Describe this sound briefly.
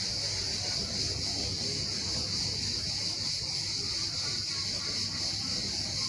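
Steady high-pitched insect chorus shrilling without a break, the summer sound of insects in a park's trees and grass.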